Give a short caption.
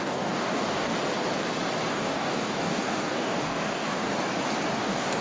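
Steady wash of ocean surf breaking on a beach, an even rushing noise that holds level throughout.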